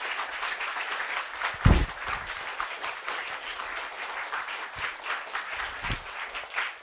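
Audience applauding, a dense patter of many hands clapping that thins out near the end. Low thumps come about one and a half seconds in, the loudest sound here, and again about five and a half seconds in.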